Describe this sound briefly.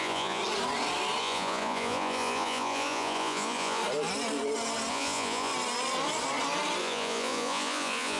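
Several large-scale gas-powered RC short-course trucks racing together, their small two-stroke engines revving up and down and overlapping.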